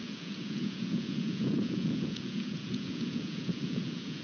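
Thunder rumbling, swelling in the first couple of seconds and loudest a little under two seconds in, over a steady hiss of rain.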